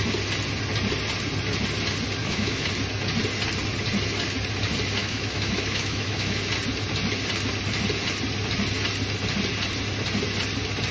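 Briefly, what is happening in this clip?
Zhongye small offset printing press running steadily while it prints, with a fast, even mechanical clatter over a constant low hum.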